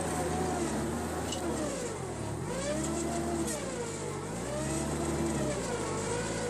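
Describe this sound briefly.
Engine of a yellow earthmoving machine, heard from the operator's seat.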